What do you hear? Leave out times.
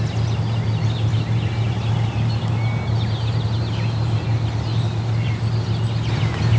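Wild turkeys gobbling in loud bursts over a dawn chorus of songbirds.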